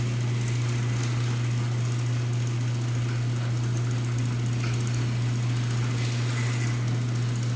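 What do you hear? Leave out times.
Garage door opener motor running as the door opens.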